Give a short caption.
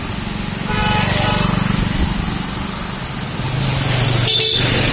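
Road traffic passing close by: engine rumble and tyre noise, with vehicle horns honking.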